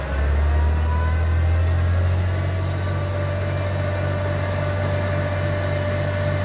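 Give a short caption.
Truck engine towing a houseboat on its trailer up the ramp out of the water.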